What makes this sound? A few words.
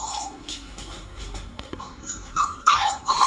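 puppy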